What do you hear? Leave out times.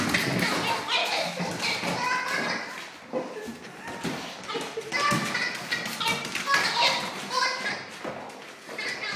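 A rubber squeaky dog toy being squeezed over and over in quick runs of high squeaks, with short pauses between the runs.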